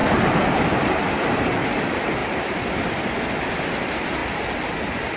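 Ocean surf washing onto a sandy beach: a steady rush of wave noise that eases slightly toward the end.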